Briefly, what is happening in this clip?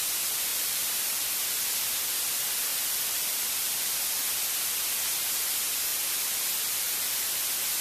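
Loud, steady hiss like static or white noise.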